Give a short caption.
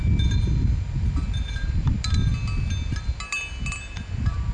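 Homemade wind chime of hard drive platters.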